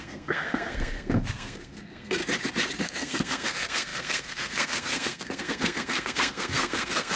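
The bristle brush ring of an acrylic CNC dust shoe is scrubbed rapidly back and forth over a leather boot, making a fast, scratchy run of brushing strokes, several a second. The scrubbing starts about two seconds in, after a few handling knocks and a dull thud.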